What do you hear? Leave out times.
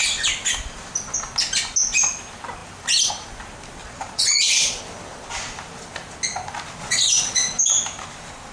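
Lovebirds calling.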